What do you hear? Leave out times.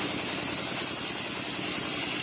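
Wet sandblasting machine running: a steady high hiss of air and water spray over a constant engine hum.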